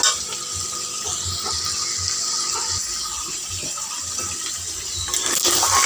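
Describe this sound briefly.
A metal spoon scraping and clinking against a metal wok as pork pieces are stirred and fried in masala, with sizzling underneath.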